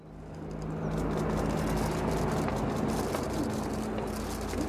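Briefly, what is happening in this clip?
Z-10 attack helicopter in flight, its rotor and turboshaft engines making a loud continuous drone with a steady low hum that swells and eases as it manoeuvres.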